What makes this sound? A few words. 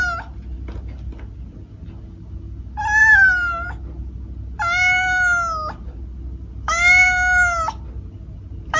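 cat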